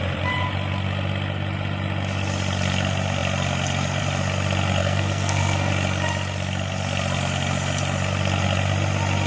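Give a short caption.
Steady low diesel-tractor-like engine running sound for the mini tractor pulling its cultivator through sand.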